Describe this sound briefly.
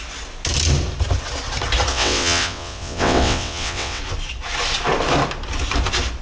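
Cardboard and plastic egg trays being handled while eggs are moved from plastic trays into cardboard ones: irregular light knocks, taps and rustling scrapes.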